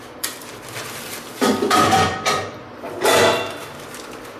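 Stainless steel plates and dishes clattering and a plastic bag rustling as pappadams are taken out and laid on plates of rice. It comes in two bursts, about one and a half seconds in and about three seconds in, and the second is the louder.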